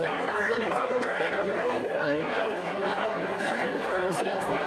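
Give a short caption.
Overlapping conversation: several people talking at once in a room, with no single voice standing clear.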